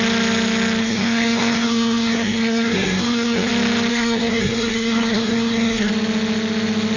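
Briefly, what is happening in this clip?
Motor and propeller of a small radio-controlled aircraft running steadily, picked up by its onboard camera.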